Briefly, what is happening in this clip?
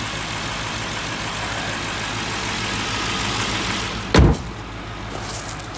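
Audi S6's 4.0-litre twin-turbo V8 idling steadily with the bonnet open.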